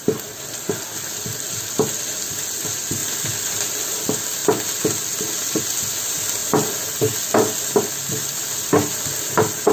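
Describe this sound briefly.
Sofrito of chopped onion and green pepper sizzling in a non-stick frying pan while a wooden spoon stirs it, knocking against the pan.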